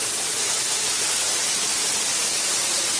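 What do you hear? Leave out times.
Waterfall pouring as a curtain of water in front of a cave: a steady rushing hiss.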